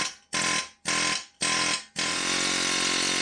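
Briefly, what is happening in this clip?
Pneumatic air hammer rattling against a rusted-in rear wheel hub, hammering it out of the knuckle: about eight short bursts.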